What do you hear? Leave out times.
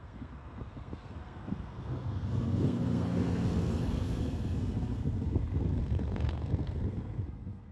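Heavy diesel trucks passing along a street.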